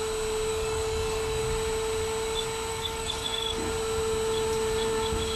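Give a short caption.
Electric motor and propeller of an AXN Floater RC plane giving a steady, even-pitched drone.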